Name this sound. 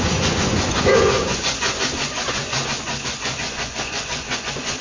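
steam train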